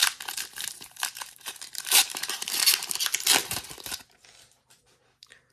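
A Pokémon booster pack's foil wrapper being torn open and crinkled by hand: a dense crackling rustle that dies away about three and a half seconds in, leaving only faint handling.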